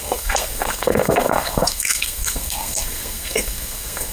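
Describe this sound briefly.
A person biting and chewing cinnamon rolls: many small clicks and crunches of mouth sounds throughout, a little louder in a few spots.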